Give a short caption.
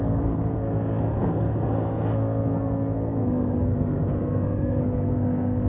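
Yamaha motorcycle engine running at a steady motorway cruise.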